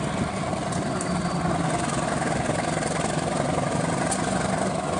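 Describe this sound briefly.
Indonesian diesel-electric locomotive hauling its train past at close range.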